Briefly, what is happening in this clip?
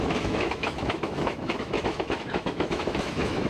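Passenger train running along the track, heard from beside a carriage: a steady rumble with the wheels clattering rapidly over the rail joints.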